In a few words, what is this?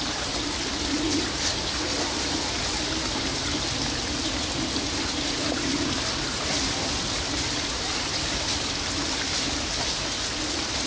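ambience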